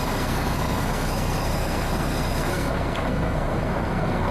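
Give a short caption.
DAF XF 95.430 truck's six-cylinder diesel engine idling steadily.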